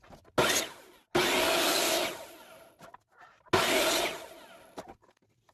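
Ryobi compound miter saw run in three short bursts, each starting suddenly and then spinning down. The longest, about a second in, holds for about a second as the blade cuts a thin wooden strip.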